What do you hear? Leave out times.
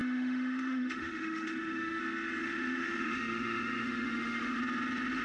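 Rally car engine heard from inside the cabin under hard acceleration.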